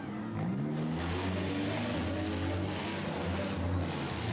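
Demolition derby cars racing, their engines revving and accelerating with pitch rising and falling, several engines overlapping.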